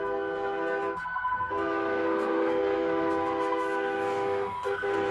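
Loud multi-note train-style air horn on a passing parade float, sounding a steady chord in long blasts, with short breaks about a second in and shortly before the end.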